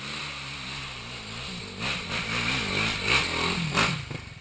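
Enduro motorcycle engine revving hard under load as the bike climbs a steep dirt slope, its pitch rising and falling with the throttle. It gets louder as the bike comes closer and is loudest about four seconds in, near the top of the climb.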